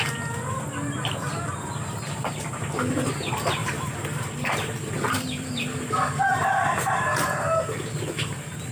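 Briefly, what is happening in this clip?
Poultry calling.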